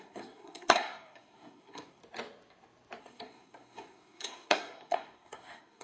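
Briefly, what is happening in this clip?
Small plastic and metal parts clicking, rattling and scraping as a screwdriver starts and drives the mounting screw of a replacement timer motor on a Fleck 5600 water-softener control valve.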